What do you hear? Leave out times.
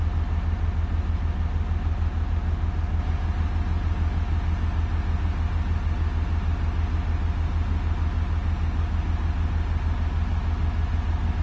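Steady low idling drone of an engine or machine running at a constant speed, with a faint hum of higher tones over it and no change at all.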